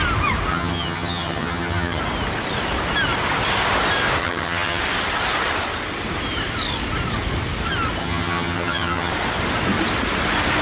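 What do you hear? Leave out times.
A crowd of seabirds calling together in a dense chatter of short chirping calls, over surf washing on the shore.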